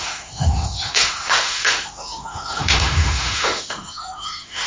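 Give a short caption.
Pigeons at a loft flapping their wings and cooing.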